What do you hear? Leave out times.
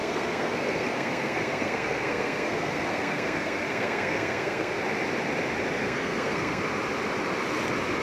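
Shallow, fast-flowing rocky river rushing steadily over stones in white-water riffles.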